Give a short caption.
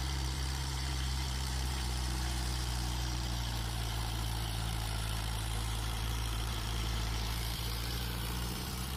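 ACE DI-350 tractor's diesel engine running steadily while it works through mud.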